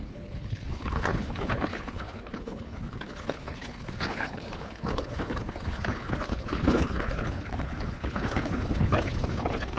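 Mountain bike descending a rocky singletrack: wind rumbling over the body-mounted microphone, with the tyres crunching over loose stones and the bike clattering at each knock.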